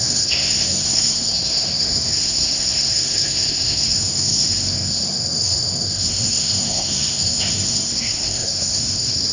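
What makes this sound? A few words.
insects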